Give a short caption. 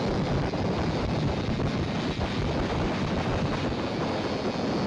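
Wind buffeting the microphone over a moving vehicle's running engine, loud and rough.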